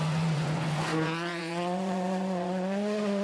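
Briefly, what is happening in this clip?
Rally car engine working hard as the car approaches on a loose gravel stage.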